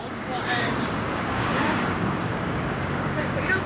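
A road vehicle passing by, its noise swelling and then fading.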